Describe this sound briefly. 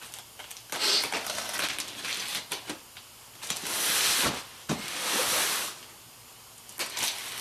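Packing tape on a large cardboard box being slit with a blade and peeled away.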